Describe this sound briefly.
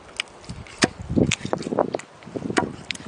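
Cleavers chopping raw chicken on wooden chopping blocks: a run of sharp, irregular chops, some coming in quick pairs.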